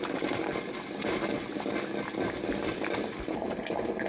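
Water at a rolling boil in a stainless steel pot with eggs in it, bubbling and crackling steadily.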